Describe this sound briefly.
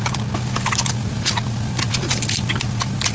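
Scissors snipping excess Kapton tape from the edge of a 3D printer's aluminium heated bed, with irregular sharp clicks, taps and crinkles as the bed and tape are handled. A low steady hum runs underneath.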